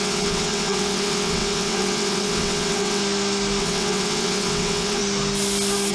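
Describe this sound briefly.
Haas CNC mill's spindle whining steadily on one pitch over an even hiss as a PVD-coated end mill takes a light finishing pass across the bevel of a hardened 20CV steel knife blade.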